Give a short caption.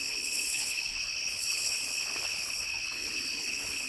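Night insect chorus: crickets trilling steadily.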